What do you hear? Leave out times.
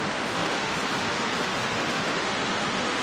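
Steady, even hiss that does not change.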